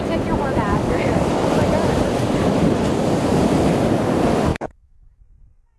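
Strong sea wind buffeting the camera microphone: a loud, steady rumble and hiss. It cuts off abruptly about four and a half seconds in, leaving only faint low sound.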